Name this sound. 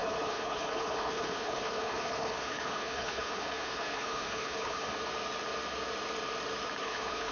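machine hum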